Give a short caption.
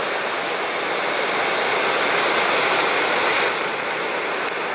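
ATR turboprop airliner's engines running as it taxis.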